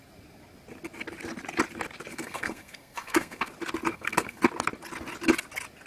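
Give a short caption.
Hands handling and slotting together the stiff die-cut pieces of a 3D model house kit.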